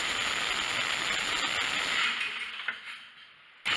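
Twin-cylinder gasoline engine of a Miller Legend 200LE welder-generator being started from its panel switch for a test run after new spark plugs, points, condenser and coil: it turns over for about three seconds, then dies away. A second start attempt begins suddenly near the end.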